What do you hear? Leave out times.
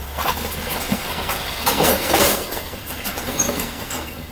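Scattered knocks, clicks and scuffing as a riding lawn mower is pushed by hand with its engine off.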